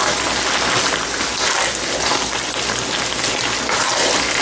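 Boiled fettuccine being tossed and stirred with a wooden spatula in a pan of hot tomato-based sauce, the sauce sizzling steadily. Three louder strokes of the spatula come at the start, a little under two seconds in, and near the end.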